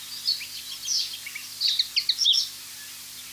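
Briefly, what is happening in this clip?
Common linnet twittering.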